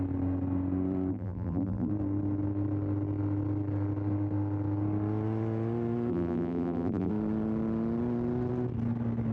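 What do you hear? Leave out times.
BMW R1250 GS Adventure's 1254 cc boxer twin pulling hard, its pitch climbing through the revs and dropping back sharply at each quickshifter upshift, several times.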